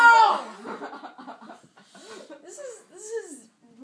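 Children's voices: a loud shout at the start, then laughter and indistinct vocal sounds.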